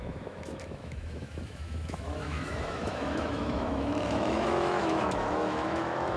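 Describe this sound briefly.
A 2019 Camaro SS with its 10-speed automatic and a Dodge Challenger Hellcat, both V8s, idling at the starting line.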